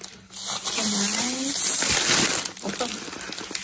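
Plastic grocery packaging rustling and crinkling as the items in the basket are handled, loudest in one burst about two seconds in. A short voice sound comes about a second in.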